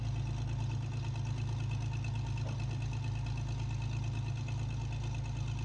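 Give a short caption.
Heavy diesel engine running steadily at a constant speed, with a strong low hum.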